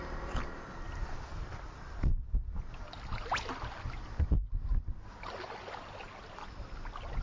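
Wind buffeting the microphone in a low rumble, with two strong gusts about two and four seconds in, over water sloshing around a man's legs as he wades in shallow water. A short rising sweep is heard between the gusts.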